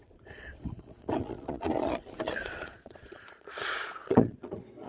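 Paddling an outrigger canoe: the paddle blade swishing and splashing through the water in uneven strokes, with a few sharp knocks of the paddle against the canoe's wooden gunwale, the loudest two near the end.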